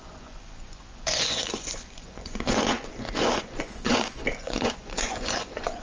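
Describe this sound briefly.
Close-miked biting and chewing of a crisp breaded, deep-fried cheese pork cutlet: a steady run of crunches.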